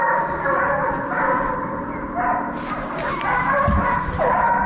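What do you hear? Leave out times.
A pack of deer hounds baying and yelping on a trail, many voices overlapping.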